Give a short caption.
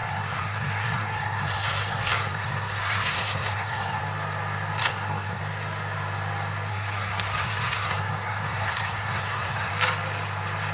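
Tractor-mounted boom-arm flail hedge cutter at work: the tractor engine and spinning flail rotor give a steady drone, broken by intermittent cracks and crackles as the flails smash hedge branches.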